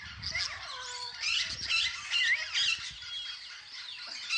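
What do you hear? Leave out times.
A flock of parakeets squawking and chattering, with many short shrill calls overlapping without a break.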